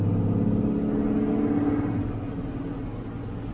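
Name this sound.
truck engine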